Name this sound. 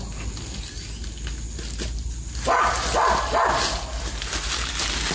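dog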